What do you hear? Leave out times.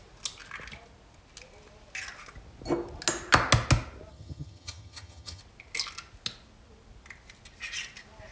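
Kitchen dishes and utensils being handled on a worktop: a series of separate knocks and clinks.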